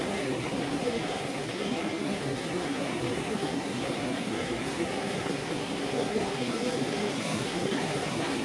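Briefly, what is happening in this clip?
Diesel bus engines running in a bus terminal: a steady mechanical rumble.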